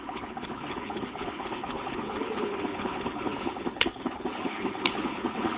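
A small engine running with a rapid, steady chugging as it winches a basket of rock up out of a hand-dug well on a rope. Two sharp clicks, about four and five seconds in.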